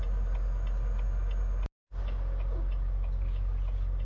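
Semi truck's diesel engine running steadily, heard from inside the cab as a constant low drone with faint light ticks over it. The sound cuts out completely for a split second about two seconds in, then the same drone carries on.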